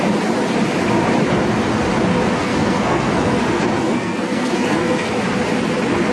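MR-63 rubber-tyred metro train running past along the platform: a loud, steady rolling rumble with a faint steady hum in it.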